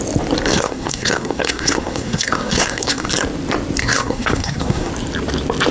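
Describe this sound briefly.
Close-miked eating of spicy marinated raw crab: crunching through soft crab shell and wet chewing, with many quick, irregular crackles.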